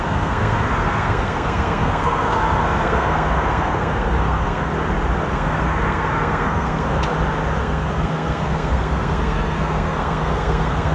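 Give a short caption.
Chevrolet Silverado ZR2 pickup's 6.2-litre V8 running at low revs as the truck crawls slowly up a rocky dirt trail, a steady low hum under an even rush of noise.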